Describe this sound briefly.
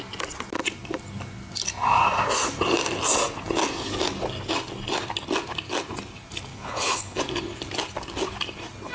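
Close-up eating sounds: a person biting and chewing crispy sweet-and-sour fried pork (guo bao rou) and eggplant, with irregular crunches throughout.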